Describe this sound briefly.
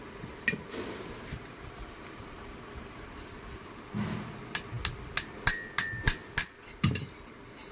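Hand tools knocking and clinking against the metal clutch parts of a Swift Dzire AC compressor as the clutch is reassembled. There are scattered sharp metallic knocks.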